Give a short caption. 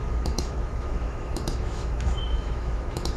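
Computer mouse buttons clicking, many short unevenly spaced clicks, as pattern cells are coloured in one by one, over a low steady hum.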